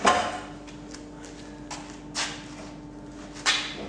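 Sharp metal clanks and knocks from hand tools and exhaust parts being worked loose under a car, a handful of separate strikes with the loudest just after the start and again over halfway through, over a steady low hum.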